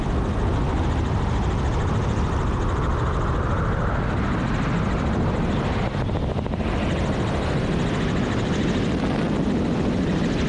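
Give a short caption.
Helicopter in flight heard from on board: the steady, loud noise of the rotor and engine, with wind buffeting the microphone.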